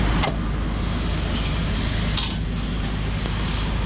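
Steady low rumble of airport ramp machinery, with two short sharp metallic clicks, one about half a second in and one near the middle.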